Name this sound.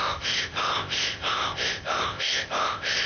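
breathing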